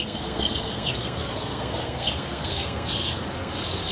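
Small birds chirping repeatedly over a steady low rumble of outdoor background noise.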